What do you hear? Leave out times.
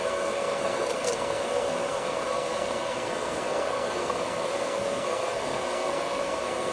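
A machine running steadily: an even hissing rush with a few held whining tones over it.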